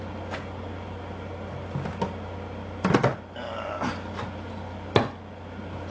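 Objects being handled off to the side: a few scattered clicks and knocks, the sharpest about four and a half seconds in, over a steady low hum.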